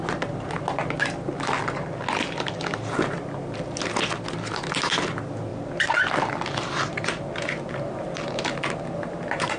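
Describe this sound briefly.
Long black latex gloves creaking, squeaking and crinkling as the gloved hands flex and rub together.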